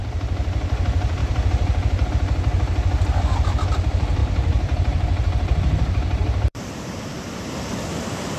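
Motorcycle engine idling with a fast, even low throb, stopped in traffic. About six and a half seconds in it cuts off abruptly, and a steady rush of a fast-flowing mountain river follows.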